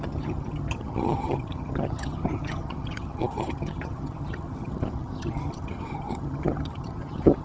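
Person gulping water from a cup, close to the microphone: a series of soft swallows and small mouth clicks about once a second, with one sharper, louder one about seven and a half seconds in.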